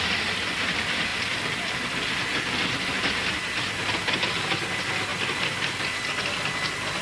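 Saturn V first stage's five F-1 engines heard from far off through a broadcast microphone: a steady crackling rumble as the rocket climbs.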